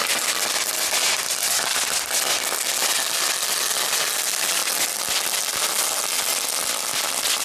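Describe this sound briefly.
Small consumer ground firework burning on paving stones with a continuous dense crackling and fizzing, with sharper pops now and then.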